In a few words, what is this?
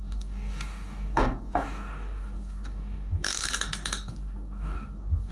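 fishing reel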